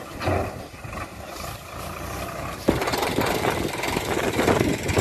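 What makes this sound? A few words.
tractor engine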